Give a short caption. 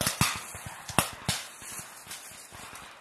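M16-series rifles firing blanks in single shots: about a dozen sharp cracks, irregularly spaced.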